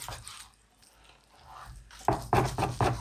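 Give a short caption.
Slicing knife sawing through the crusty bark of a smoked brisket on a cutting board: faint crunching and tearing strokes.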